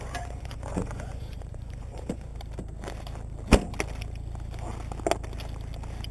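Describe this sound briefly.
A Veloped rollator rolling over frozen, rutted snow: a steady low rumble with scattered knocks and clicks.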